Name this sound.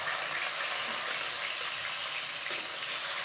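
frying fish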